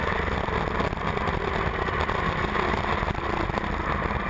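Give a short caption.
On-board sound of a turbocharged 1200 cc four-stroke Ski-Doo drag sled.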